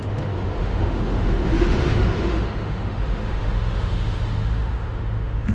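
New engine oil running down a flexible funnel hose into the engine's oil filler, a steady rushing noise that swells about two seconds in, over a steady low rumble.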